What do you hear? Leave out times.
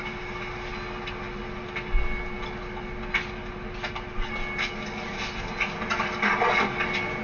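A television's sound heard across a small room during a quiet, wordless passage of a film: a faint soundtrack under a steady hum, with scattered small clicks.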